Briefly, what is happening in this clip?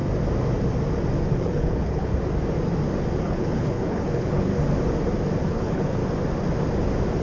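Jeep driving at a steady pace over a sandy dirt track: the engine runs evenly under its tyre and road noise, with no change in speed.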